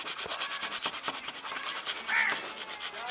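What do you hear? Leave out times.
Sandpaper scrubbing a rusty steel saw blade coated in sand and rust-removal chemical, a gritty scratching in quick, even back-and-forth strokes.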